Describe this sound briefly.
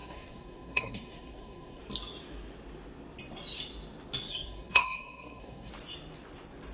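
Metal forks clinking and scraping against ceramic bowls while eating noodles: scattered clinks, some ringing briefly.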